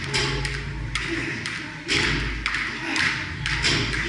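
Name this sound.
gym equipment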